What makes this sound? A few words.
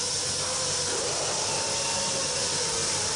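hiss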